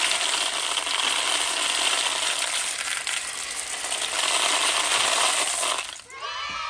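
Dry elbow macaroni poured from a cardboard box onto plastic balls and candy: a dense stream of tiny clicks that stops abruptly near the end.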